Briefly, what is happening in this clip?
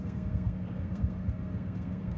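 Cabin noise inside an Embraer 175 regional jet taxiing at idle thrust on its GE CF34 turbofans: a steady low hum over a constant rush of engine and air noise.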